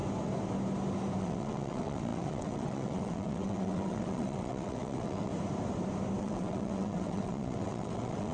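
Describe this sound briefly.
Steady low mechanical rumble.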